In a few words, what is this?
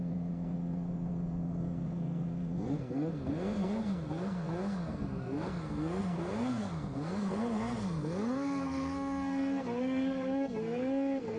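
snowmobile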